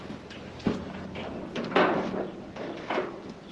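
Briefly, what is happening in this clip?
Long ribbed sheet-metal siding panel being handled and stood up against a wooden frame: irregular scraping and rattling of the thin metal.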